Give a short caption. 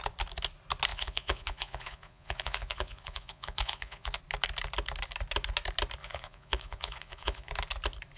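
Touch-typing on an HHKB Pro 2 with stock, unlubricated Topre switches: rapid key presses in runs, broken by a few short pauses.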